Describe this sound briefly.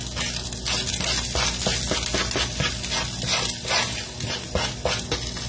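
Flour being spooned from a paper plate into hot pan drippings in a skillet: a soft frying sizzle with scattered crackles, and light scraping and tapping of the spoon against the plate.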